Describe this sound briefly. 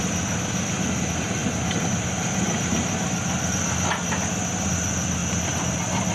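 Caterpillar 320D long-reach hydraulic excavator's six-cylinder diesel engine running steadily as the machine works. A steady high whine runs alongside, and a few sharp clanks come through.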